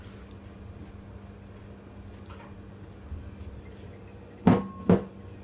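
Two sharp clinks of kitchen glassware and a serving spoon, a little under half a second apart, the first with a short ring, as stuffing is scooped from a glass bowl into a glass baking dish. A faint steady hum runs underneath.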